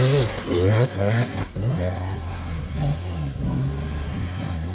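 Enduro dirt bike engine revving hard in quick repeated surges, pitch rising and falling as it works up a steep forest climb.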